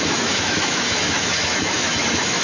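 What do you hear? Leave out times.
JAGER GD6 wire-mesh welding line running: a loud, steady machine noise with hiss and a few faint steady high tones over it.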